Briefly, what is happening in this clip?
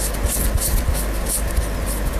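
Fingers handling a small aluminium RC shock absorber, making faint irregular scraping and clicking.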